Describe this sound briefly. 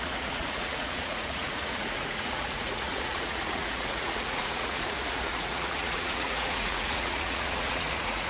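Water from a backyard pondless waterfall spilling over boulders and a log and running down a shallow gravel stream bed: a steady, even rush of splashing water.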